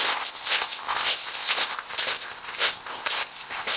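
Footsteps of people walking at an even pace, about two steps a second.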